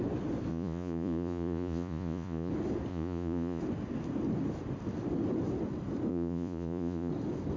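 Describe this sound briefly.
Wind buffeting the microphone of a camera carried on a moving bicycle: a steady low rumble that swells and dips, with the ride's road noise underneath.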